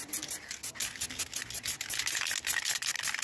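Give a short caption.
Aerosol can of black gloss spray paint hissing as it sprays.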